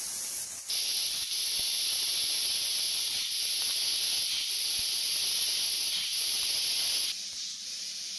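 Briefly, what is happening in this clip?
Assist gas hissing from a fiber laser cutter's nozzle as it cuts thin copper sheet.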